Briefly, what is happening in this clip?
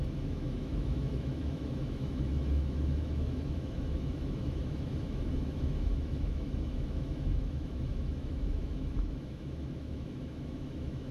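Steady low rumble of a Mercedes-Benz car driving on a town street, heard from inside the cabin: tyre, road and engine noise at low speed.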